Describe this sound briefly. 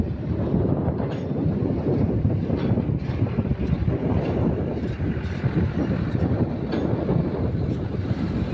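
Diesel engines of a Kobelco hydraulic excavator and nearby dump trucks running in a dense, steady rumble, with scattered sharp clanks and knocks from the digging.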